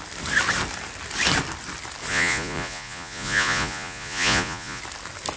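Tent pole being fed through the nylon sleeve of a Coleman dome tent in short pushes: a rustling scrape of fabric about once a second.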